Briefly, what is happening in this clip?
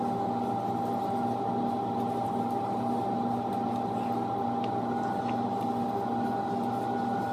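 Steady machine hum holding one high whining pitch over a lower drone, with a few faint clicks.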